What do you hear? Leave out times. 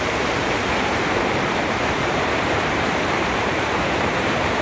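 Fast-flowing mountain stream rushing over rocks, a steady loud rush of water.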